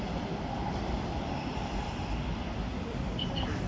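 Steady low rumble of an electric commuter train running along the track as it pulls away from the station. Two brief high chirps sound near the end.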